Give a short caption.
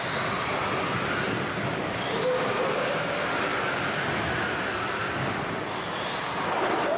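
Radio-controlled model cars racing laps in a sports hall: high motor whines rise and fall in pitch with their speed over a steady hiss of tyres on the floor covering.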